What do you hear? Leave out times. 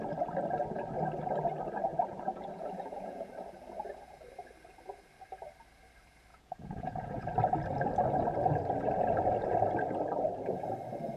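Scuba diver breathing through a regulator, heard underwater.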